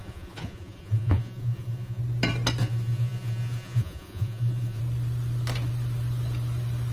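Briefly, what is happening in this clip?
Stir-frying in a ceramic non-stick pan: chopsticks and a slotted spatula toss sliced beef and vegetables, with scattered clacks of the utensils against the pan.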